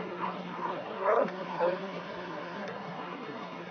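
Two short animal calls about half a second apart, the first louder, each falling in pitch, over a steady low hum.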